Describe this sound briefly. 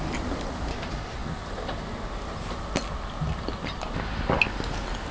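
A man drinking from a glass bottle: scattered small clicks and knocks of glass and swallowing over a steady low hum.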